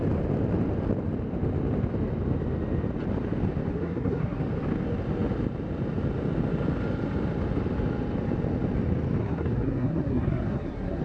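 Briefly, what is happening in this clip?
Suzuki V-Strom 650 motorcycle under way, its 645 cc V-twin engine running under steady wind rush on the rider's microphone.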